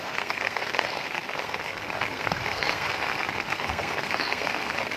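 Steady rain falling, a dense even hiss with fine crackle. A few faint short high chirps sound over it.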